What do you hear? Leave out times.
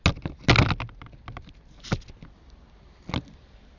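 Sharp knocks and clattering picked up by a downed FPV quadcopter's onboard camera.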